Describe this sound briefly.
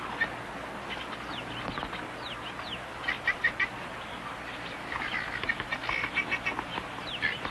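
Fledgling Hadada ibis begging for food from its parent: groups of quick, high chirping calls repeated several times, with a few short falling notes in between.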